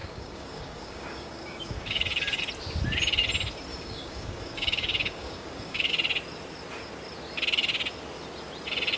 Truro Mocking Bird, Truro, Ma, Cape Cod
Truro Ma, Cape Cod, Mocking Bird